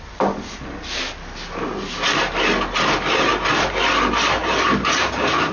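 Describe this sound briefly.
Scattered sharp knocks.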